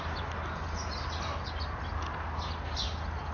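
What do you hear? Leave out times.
Domestic fowl clucking and calling off and on over a low steady rumble.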